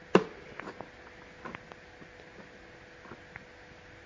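Bellini multi-cooker's rotary time dial being turned, giving one sharp click about a third of a second in and a scatter of faint ticks after it.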